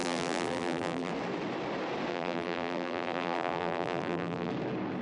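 F-16 fighter jet's engine noise as it flies its display overhead: a steady rushing roar that swells slightly about half a second in, then eases a little.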